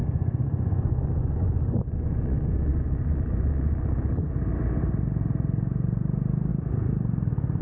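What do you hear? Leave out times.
Hero Xpulse 200T's single-cylinder engine running steadily under way on the road.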